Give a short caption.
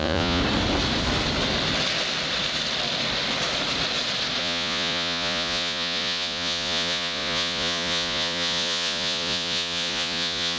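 1949 SLM-built 0-8-2T steam tank locomotive chugging uphill as it pushes passenger carriages, with hissing steam exhaust and wheels clicking over the rail joints.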